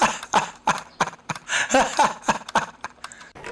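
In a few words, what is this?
laughter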